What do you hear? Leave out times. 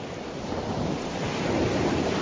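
Ocean surf.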